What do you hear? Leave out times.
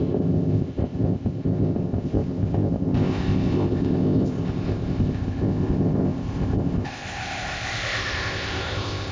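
Outdoor ambience that changes with each cut.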